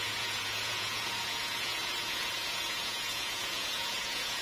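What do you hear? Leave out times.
Band sawmill running steadily.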